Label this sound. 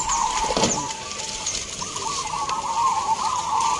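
zebra dove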